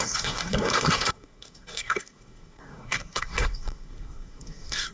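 Plastic flour bag rustling and crinkling as it is handled, stopping abruptly about one and a half seconds in. Then a few scattered light clicks and knocks of kitchen handling over a plastic bowl.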